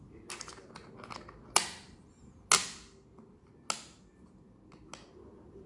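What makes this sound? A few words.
screwdriver bits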